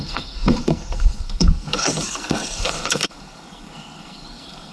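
Irregular knocks, clicks and rattles of handling in an aluminium canoe as a caught largemouth bass is laid on a measuring board, cutting off suddenly about three seconds in to near quiet.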